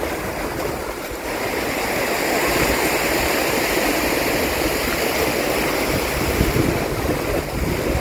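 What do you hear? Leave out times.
Sea surf washing over a rock breakwater.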